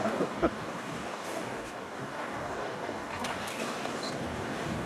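Water sloshing and splashing in a bucket as dishes are scrubbed by hand, with a few light clinks. A steady rush of wind and sea runs behind it.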